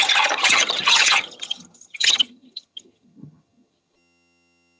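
Water and goldfish poured from a plastic bag into a small glass fish tank: a splashing pour that tails off after about a second and a half, one more short splash a little after two seconds, then a few faint drips.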